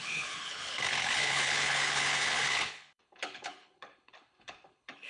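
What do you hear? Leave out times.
Ryobi drill driving a 9/16-inch lag bolt through a socket adapter and extensions.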